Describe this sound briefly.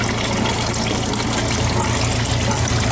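Kuppet portable washing machine running: a steady motor hum with water trickling.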